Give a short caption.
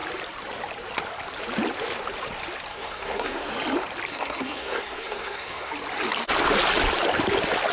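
Shallow river current rippling and running over a riffle, a steady rushing, with a few faint light clicks.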